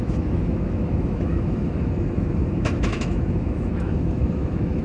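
Steady in-flight cabin noise of an Airbus A320neo: a dense low rush of engines and airflow with a faint steady hum. About three seconds in, a short crackle of paper as the laminated safety card is picked up.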